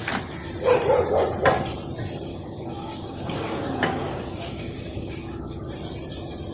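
A few short animal calls over a steady high hiss: a quick cluster about a second in and one short falling call about four seconds in.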